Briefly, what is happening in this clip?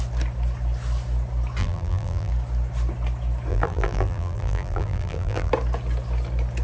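Aquarium equipment running: a steady low hum with a fast, even pulse.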